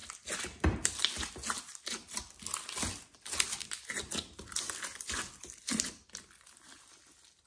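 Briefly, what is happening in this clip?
Glossy slime mixed with clay being kneaded, stretched and poked by hand: an irregular run of short sticky clicks and squishes as it is worked and pulled apart. The run comes in bursts, with a couple of brief pauses.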